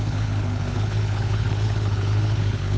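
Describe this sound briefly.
Suzuki GSX-S1000's inline-four engine idling steadily, holding an even pitch with no revs.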